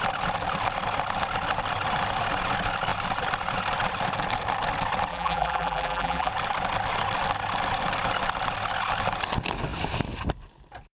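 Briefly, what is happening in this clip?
On-board sound of a toy RC buggy driving over dirt: its electric motor whining, with the plastic body rattling as it bounces over the ground.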